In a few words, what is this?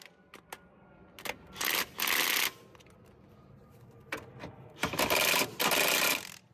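impact wrench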